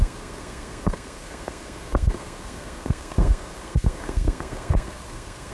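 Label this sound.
blocks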